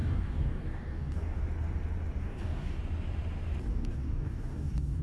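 Car cabin noise while driving: a steady low rumble of engine and tyres heard from inside the car, with a sharp click right at the start.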